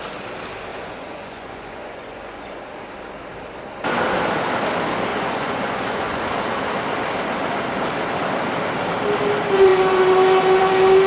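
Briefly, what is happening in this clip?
Street sound of an A class tram and road traffic.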